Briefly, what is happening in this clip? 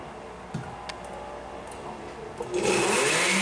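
A couple of sharp knocks.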